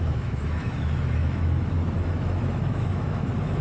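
Truck engine running with a steady low drone and road noise, heard from inside the cab of an empty truck while driving.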